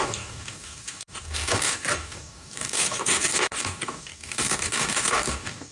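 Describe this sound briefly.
A large kitchen knife chopping crisp leafy greens with thick stems on a plastic cutting board: runs of quick crunchy strokes with short pauses between them, the blade knocking on the board.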